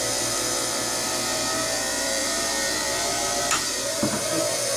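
Edison cylinder shaving machine running, its cutter shaving a cast recording-cylinder blank spinning on the mandrel: a steady whir. About three and a half seconds in there is one sharp click, followed by a few small knocks, as the shaving arm is lifted off the cylinder.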